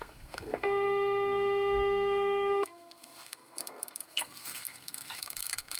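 Steady telephone tone on the line for about two seconds after the voicemail service hangs up, followed by a fainter lower tone. Then a few scattered clicks and a quick cluster of knocks near the end.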